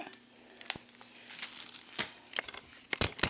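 Light handling of a laptop bag and its strap: scattered small clicks and knocks, with a cluster of sharper clicks about three seconds in.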